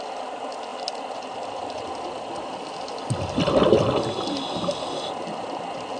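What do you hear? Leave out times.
Underwater ambience through a camera housing: a steady hiss with a faint hum.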